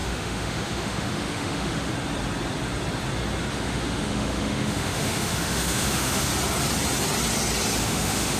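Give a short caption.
Steady outdoor street noise under an elevated subway line: an even hiss across the whole range.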